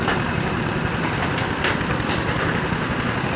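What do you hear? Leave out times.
Small go-kart engine idling steadily.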